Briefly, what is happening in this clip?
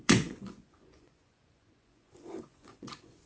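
Clicks and knocks of a plastic ink pad case and clear photopolymer stamps being handled and set down on card stock.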